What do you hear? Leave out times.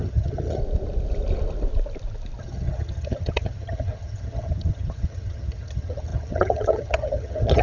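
Muffled low gurgling and rumbling of water heard with the microphone underwater.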